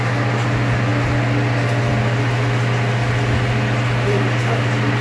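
Steady low mechanical hum of ventilation fans in a submarine engine room, with a fainter steady tone above it.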